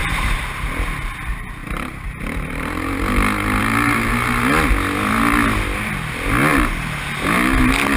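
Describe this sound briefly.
Motocross bike engine heard close from an on-board camera, revving up and falling back again and again as the throttle is opened and shut off.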